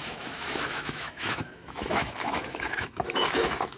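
Foam wrap and plastic packaging rustling and crinkling as they are handled, in irregular bursts, loudest near the end.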